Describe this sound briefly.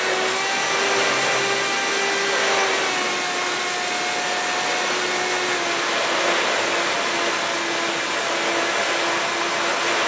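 Electric motors and propellers of a radio-controlled B-25 model plane running at high throttle in flight, a steady whine that steps up and down a little in pitch as the throttle is moved. Now and then wind rushes over the onboard microphone.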